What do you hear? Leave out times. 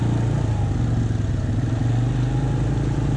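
ATV engine running at trail speed, a steady hum whose pitch rises and falls a little with the throttle.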